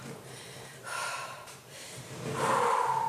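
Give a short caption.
A woman breathing hard under exertion.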